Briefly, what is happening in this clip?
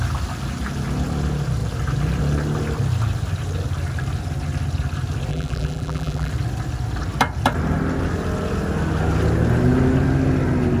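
Oyster balls deep-frying in a large wok of bubbling oil, over a steady low mechanical hum.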